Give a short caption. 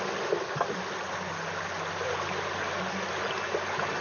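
Steady rush of flowing water, with a few sharp knocks.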